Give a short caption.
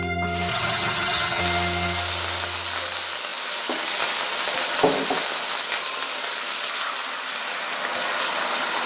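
Prawns frying in hot oil in a nonstick pan.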